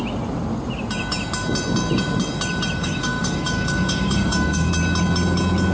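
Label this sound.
locomotive engine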